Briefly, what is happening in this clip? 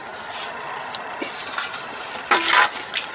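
Light clicks and rustles of a paper plate and paper napkin being handled while eating.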